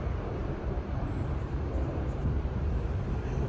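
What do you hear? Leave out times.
City street ambience: a steady rumble of road traffic.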